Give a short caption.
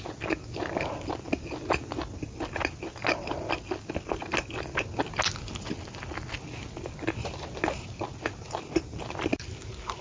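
Close-miked chewing of a bagel sandwich: a steady run of small crunchy clicks and mouth sounds.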